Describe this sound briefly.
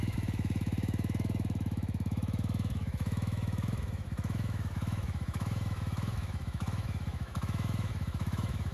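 Jawa 42 2.1 motorcycle's single-cylinder engine idling through its stock dual exhaust, a steady rapid exhaust beat.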